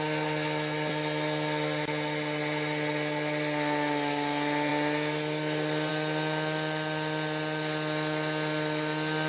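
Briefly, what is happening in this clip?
Concrete saw cutting through a concrete patio slab, its motor running at a steady high pitch.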